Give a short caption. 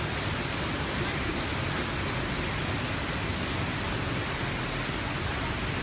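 Water of a waterfall-fed mountain stream rushing over boulders in a steady, even rush.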